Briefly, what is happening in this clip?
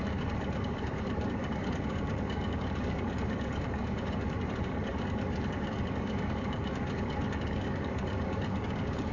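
The Caterpillar C13 diesel engine of a 2007 MCI D4500CL coach running at a steady, unchanging pitch and level, heard from inside the bus.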